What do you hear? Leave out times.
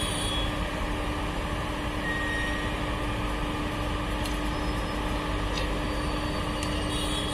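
Indian Railways electric locomotive moving slowly along the track, with a steady hum and brief high-pitched squeals and a few sharp clicks from the wheels and rails.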